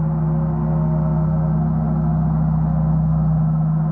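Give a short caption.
Large gong played continuously with two soft mallets, giving a dense, sustained wash of many overlapping tones over a strong steady low hum, with no sharp strikes standing out.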